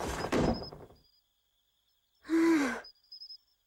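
A door being shut, with rustling movement and a single thud about half a second in. A short groaning vocal sound follows around two and a half seconds in.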